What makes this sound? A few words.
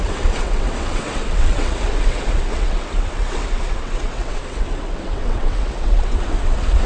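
ocean waves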